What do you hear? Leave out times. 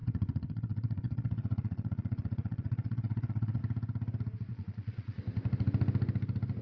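Yamaha Mio GT scooter's single-cylinder four-stroke engine idling through a short Pro Liner aftermarket muffler fitted with a dB killer (silencer insert): a steady, even putter at the exhaust tip.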